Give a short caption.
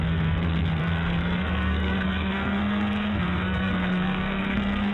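Racing kart engine at high revs, heard from onboard the kart.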